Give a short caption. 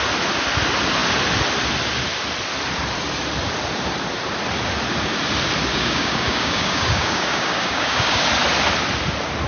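Small surf breaking and washing up a sandy beach, with wind buffeting the microphone in low rumbling gusts.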